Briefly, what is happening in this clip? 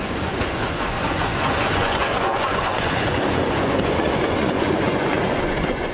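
Steam locomotive approaching and passing.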